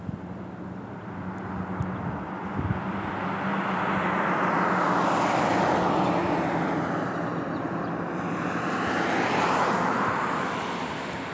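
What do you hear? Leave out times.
An airplane flying over.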